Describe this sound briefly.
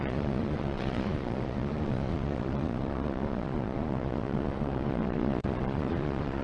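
Ocean surf breaking on the shore, with wind buffeting the microphone.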